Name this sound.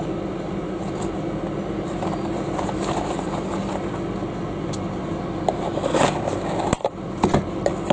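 plastic bag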